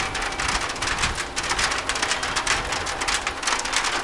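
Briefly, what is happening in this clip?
A dense, irregular patter like rain or dripping water.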